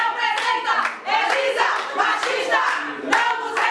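A group of women chanting in unison, with hands clapping along.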